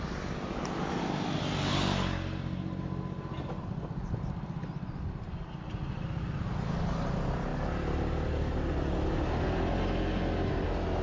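Motorbike engine running as the rider sets off and rides on, getting louder from about the middle on. A brief rush of noise comes about two seconds in.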